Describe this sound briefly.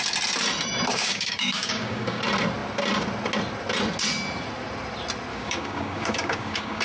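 Mechanism of an Aristocrat mechanical slot machine working with its cabinet open: several bursts of metallic clicking and clattering.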